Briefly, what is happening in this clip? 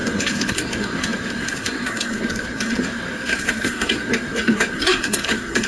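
Scattered small clicks and taps of a plastic dye squeeze bottle and gloved hands working dye into a shirt on a plastic-covered table.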